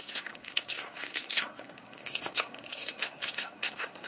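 Rubber squishy toy squeezed by hand, its chunky blue goo filling squelching and crackling out in many quick, irregular wet squishes.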